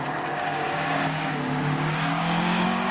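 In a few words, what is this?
rally car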